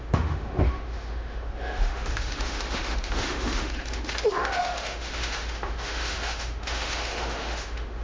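A few thumps on a table, then a long stretch of plastic bag crinkling and rustling as body armor is handled and unwrapped.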